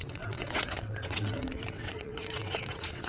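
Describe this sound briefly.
Small clear plastic bag crinkling as fingers handle it, a dense run of quick irregular crackles.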